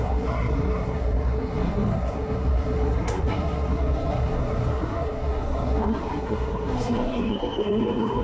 skyliner, express train, last part of the ride to ueno station
Taito, Tokyo, Japan, 7 November 2013